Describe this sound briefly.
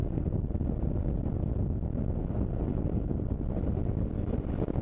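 Steady wind rushing over the microphone, mixed with a motorcycle's engine and tyre noise while cruising at highway speed.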